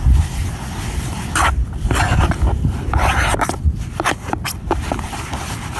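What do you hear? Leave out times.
Crunchy foam slime full of small foam beads being pressed and scraped with a flat plastic tool in a plastic tub: a dense run of crackles and crunches in clusters, with short pauses between strokes.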